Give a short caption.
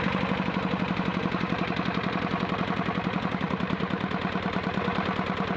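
Single-cylinder 'dompeng' diesel engine running steadily, a rapid, even beat of firing strokes.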